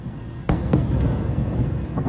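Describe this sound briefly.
Aerial fireworks shells bursting in the sky.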